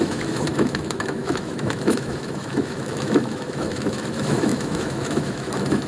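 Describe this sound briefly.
Heavy rain pattering on a car's roof and windshield, heard from inside the cabin: a dense steady patter with many sharper individual drop hits.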